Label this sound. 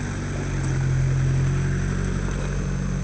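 car engine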